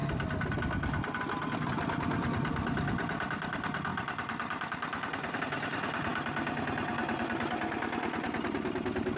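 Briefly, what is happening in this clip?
Small farm tractor engines, from two-wheel walking tractors and a mini tractor, running under load as they pull rice-laden trailers through mud. The sound swells and fades as each machine passes.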